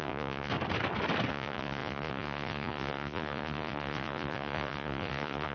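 Loud, steady rush of a moving bus heard from inside by the window: engine and road noise mixed with wind buffeting the microphone.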